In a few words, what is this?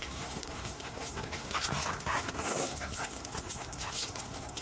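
dog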